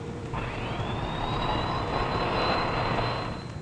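Photoresist spin coater spinning a silicon slice up to speed: a motor whine that climbs in pitch and then holds high, over a rushing hiss, starting about half a second in and dying away shortly before the end.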